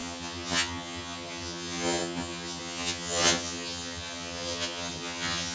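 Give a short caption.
An HP EliteBook 840 laptop being handled and turned over on a workbench gives off scattered light clicks and knocks.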